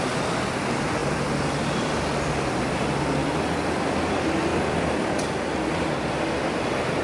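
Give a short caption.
Honda CB650F's inline-four engine running under a rider, with wind and road noise.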